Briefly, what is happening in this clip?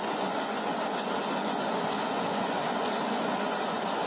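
Muddy floodwater rushing steadily over a low man-made river weir.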